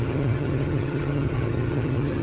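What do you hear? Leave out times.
Bobcat skid-steer loader engine running steadily with a low hum.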